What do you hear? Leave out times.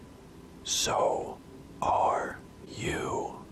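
A person whispering in short phrases with pauses between them.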